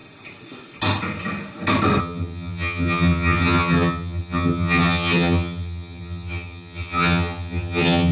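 Metal clicks and clunks of a deactivated Mark II Inglis Bren gun's steel parts being slid and seated together during reassembly. Several separate knocks come at uneven intervals, the loudest a little over halfway through.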